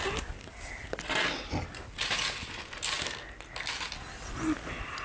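Close-up crunching and chewing of crisp snacks, with irregular sharp crackles, the loudest about a second in.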